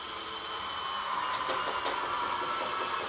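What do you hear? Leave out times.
Broom bristles scrubbing a wet corrugated metal wall sheet.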